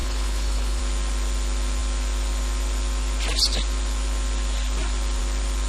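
Steady electrical mains hum with a few faint steady tones above it, and one brief sharp click about three and a half seconds in.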